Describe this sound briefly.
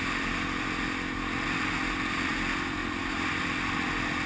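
Dual-sport motorcycle engine running at road speed, with steady wind noise on the microphone.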